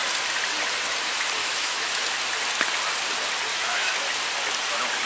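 Heavy rain falling, a steady hiss, with one sharp tick about two and a half seconds in.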